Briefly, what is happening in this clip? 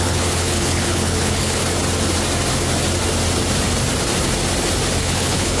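Steady rush of white-water river rapids pouring over rocks and a low weir, a constant even roar with a deep low rumble.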